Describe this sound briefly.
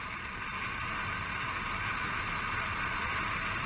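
Motor scooter riding along at speed: a steady run of engine and rushing wind and road noise at the on-board camera.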